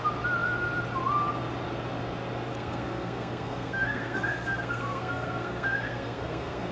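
A man whistling a short tune in two phrases, clear gliding notes with a pause of a couple of seconds between them, over a steady low machine hum.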